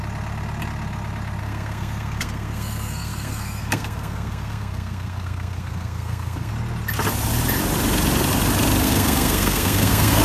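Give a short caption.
Tractor engine running steadily at low revs.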